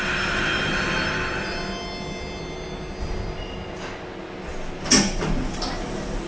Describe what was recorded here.
recording the elevator sounds, Center of Contemporary Art Torun